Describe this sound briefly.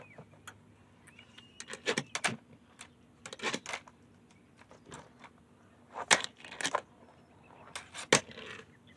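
Tech Deck fingerboard doing tricks on a tabletop: irregular sharp clacks as the little board is popped and lands, with short rolls of its small wheels between.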